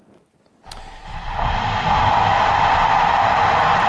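Fire hose stream flowing 180 gallons per minute at 50 psi, spraying water across a test room: a steady rushing noise that starts with a click about a second in and builds up over the next second.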